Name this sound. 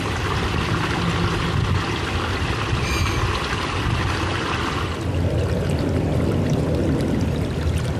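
creek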